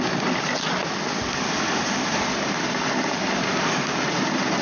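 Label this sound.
sled runners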